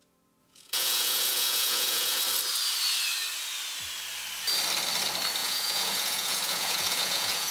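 Handheld power grinder on the car's sheet-metal weld seams, starting about a second in. Its high whine drops in pitch as it bites into the metal, it eases off briefly near the middle, then grinds again with a steady whine and stops right at the end.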